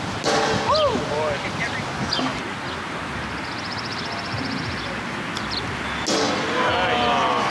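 Two sharp knocks about six seconds apart, each with a brief ring: a pitched plastic Wiffle ball striking the strike-zone backstop or the bat. Players shout right after each one.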